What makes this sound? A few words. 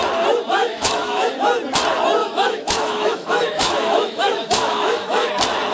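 chest beating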